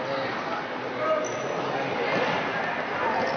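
A futsal ball being kicked and bouncing on a hard indoor sport-court floor, with the overlapping voices of players and spectators, in a large gym hall.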